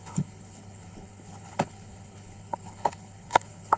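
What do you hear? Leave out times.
Kitchen knife cutting taro on a plastic cutting board, heard as scattered knocks and clicks.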